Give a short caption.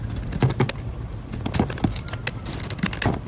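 Snap-off utility knife blade slicing and shaving bars of glittery soap: each cut is a short, crisp crunch.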